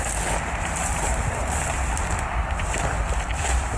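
Footsteps through dry, matted grass: a few scattered irregular crunches and rustles over a low steady rumble of wind on the microphone.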